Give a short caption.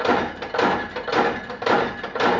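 Power press stamping external circlips out of steel strip.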